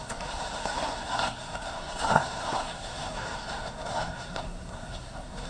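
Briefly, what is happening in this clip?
Plastic packing wrap rustling and crinkling as a small package is unwrapped by hand.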